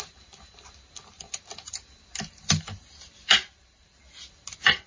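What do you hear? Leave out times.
A clear acrylic roller and plastic texture sheet being handled on a cutting mat while polymer clay is rolled: faint rubbing and ticks.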